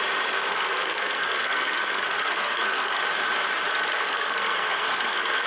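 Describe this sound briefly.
A machine running steadily.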